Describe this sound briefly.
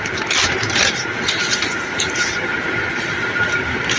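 A plastic courier mailer being torn open and handled by hand: irregular crinkling and rustling of the plastic.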